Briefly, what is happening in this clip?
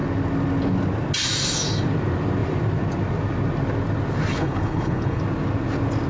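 Truck engine running, heard from inside the cab, with two short air-brake hisses.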